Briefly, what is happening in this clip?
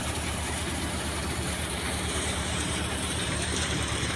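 Multicrop thresher running steadily, driven by a Massey Ferguson 245 tractor's diesel engine, while dried guar plants are fed into it; an even engine hum under a dense threshing rush, with no let-up.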